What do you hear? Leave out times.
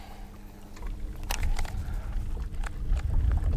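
Low wind and water rumble around a small fishing boat, with a faint steady hum and a few scattered sharp clicks.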